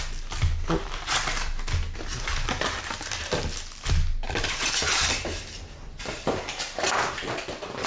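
Foil packs of Topps Mini Chrome football cards and their cardboard hobby box being handled: the box is torn open and the packs are pulled out and set down. It comes as a run of irregular crinkles and rustles, with a few sharper snaps in the second half.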